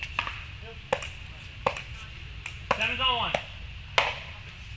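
Pickleball paddles hitting the hollow plastic ball in a rally: a run of sharp pocks, roughly three-quarters of a second apart, ringing slightly in the court hall.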